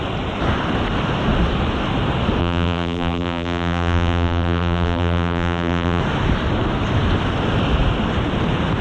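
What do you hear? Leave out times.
Loud, steady rush of whitewater rapids churning around a kayak, heard from the boat itself at water level.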